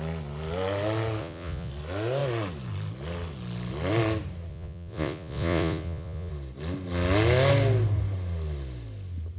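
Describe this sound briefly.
Off-road race buggy's engine revving hard, its pitch climbing and dropping again and again as the throttle is blipped and held.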